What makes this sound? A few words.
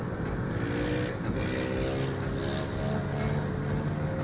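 motorcycle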